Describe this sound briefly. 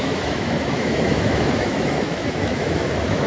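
Ocean surf breaking and washing over a rocky shore and beach.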